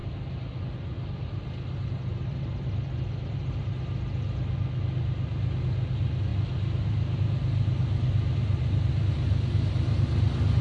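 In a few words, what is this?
diesel locomotive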